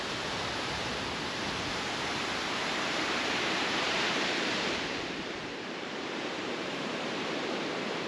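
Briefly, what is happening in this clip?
Ocean surf washing onto a beach.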